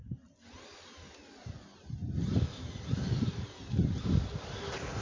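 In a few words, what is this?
power tool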